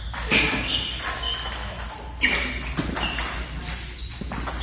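Table tennis balls clicking off bats and the table in a rally, a string of sharp, irregular ticks; the sharpest hit comes about two and a half seconds in.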